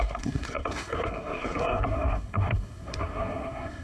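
Footsteps crunching over gravel and dry leaves: a run of irregular crunches and dull thumps with rustling between them.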